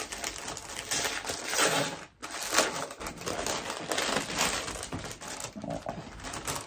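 Paper gift bag crinkling and rustling as it is opened by hand and a card is drawn out of it. The paper noise is loudest about one and a half and two and a half seconds in.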